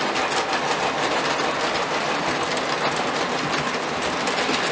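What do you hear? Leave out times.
O-gauge model trains running on O27 tubular track: a steady whir of the electric locomotive motors with the rattle of metal wheels on the rails.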